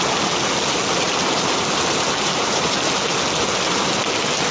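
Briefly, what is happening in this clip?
Steady rain falling, an even hiss with a few louder single drops ticking now and then.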